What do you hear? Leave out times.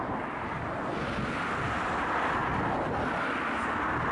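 Loram rail grinder train's engines running steadily, an even rushing hum with a low rumble beneath.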